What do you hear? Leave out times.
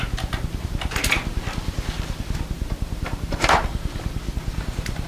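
Handling noise from a camera clipped to a backpack strap: fine rustling and ticking as the wearer moves.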